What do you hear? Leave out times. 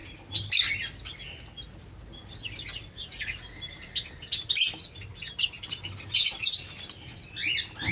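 Pet love birds, small parrots, chirping in irregular short bursts of sharp, high calls.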